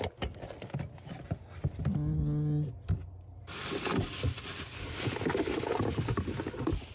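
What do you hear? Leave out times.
Clicks, knocks and rustling from a pickup truck's doors and gear being handled.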